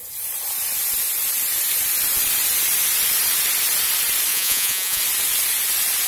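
Raw potato slices dropped into hot sunflower oil in a frying pan, sizzling loudly. The hiss starts suddenly, swells within about a second, then holds steady.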